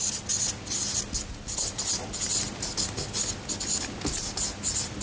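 Felt-tip marker writing on flip-chart paper: a faint, quick run of short scratchy strokes, about three a second.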